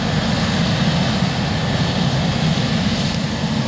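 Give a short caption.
New Holland CR9.90 combine harvester working in standing wheat: its engine and threshing machinery run steadily as one dense, continuous drone.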